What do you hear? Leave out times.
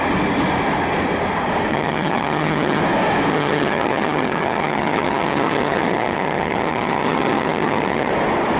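Freight wagons rolling past at close range.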